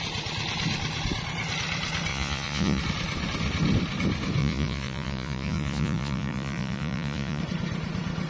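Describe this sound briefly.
Single-cylinder diesel engine of a công nông two-wheel-tractor farm truck running steadily at idle.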